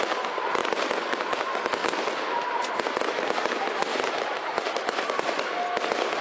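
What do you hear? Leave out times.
Fireworks display: a dense, unbroken barrage of shell bursts and crackling, staying loud throughout.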